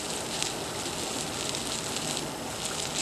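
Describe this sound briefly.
Feeder worms crawling and burrowing through dry wood shavings.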